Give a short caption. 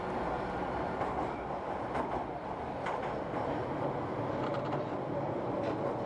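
Interior running noise of an Osaka Metro 31 series subway train travelling through the tunnel: a steady rush of wheels on rail with clickety-clack from the track joints.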